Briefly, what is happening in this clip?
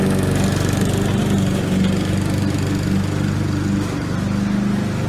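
Honda HRR216 self-propelled rotary lawn mower with its single-cylinder gas engine running steadily while it cuts grass. The engine note and level swell and ease slightly as the mower is pushed back and forth across the lawn.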